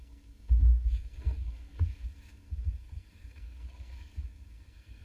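A small boat being paddled: repeated low thuds and splashes of the paddle strokes, roughly one every second or less and loudest in the first half, over a faint steady hum.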